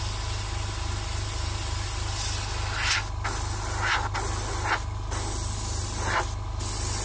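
Iwata airbrush hissing at high air pressure, triggered in several short blasts with the air cutting off briefly between them, each ending in a louder rising spurt as paint spatters out. The high pressure is being used to blow a splattered, oily-looking blotch.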